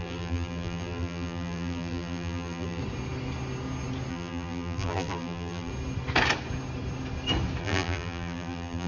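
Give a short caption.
Diesel Pak-Mor rear-loader garbage truck idling steadily, with scattered clanks and knocks of metal and debris.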